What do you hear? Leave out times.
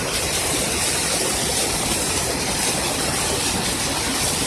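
Small waterfall pouring over rocks.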